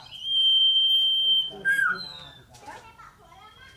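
Common iora (cipoh) singing: one long, steady, high whistle held for over a second, then a short falling note and a brief higher note. A fainter held whistle comes near the end.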